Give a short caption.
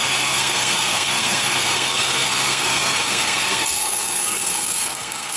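Homemade band sawmill's blade running through an old coconut-wood log: a steady, hissing sawing noise.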